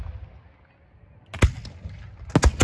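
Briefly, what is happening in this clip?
Professional firework display shells firing from ground mortar racks: an irregular rapid series of sharp booms.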